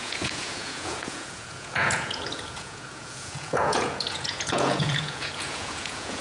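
Water from a chrome tap splashing into a stainless steel sink in three short bursts, the first about two seconds in, with a few small clicks before it.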